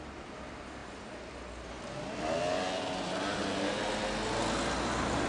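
A car and a motor scooter passing close by on the street, their engine and tyre noise swelling about two seconds in and staying up, with engine tones shifting in pitch.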